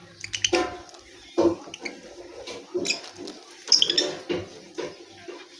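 Rosy-faced lovebirds feeding from a plate, with irregular short pecking and rustling sounds and a few brief high chirps. The loudest burst comes about four seconds in.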